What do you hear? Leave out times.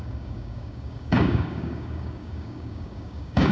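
Aerial fireworks shells bursting overhead.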